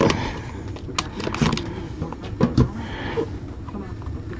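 Trading cards and their packaging being handled on a table: a string of light clicks and taps with a little soft rustling.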